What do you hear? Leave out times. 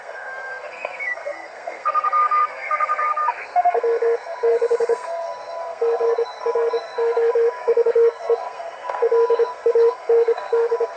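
Receiver audio from a homebuilt 40-meter direct-conversion QRP transceiver: band hiss with Morse code stations heard as keyed tones in dot-dash rhythm. As the tuning moves across the stations, their tones slide up and down in pitch.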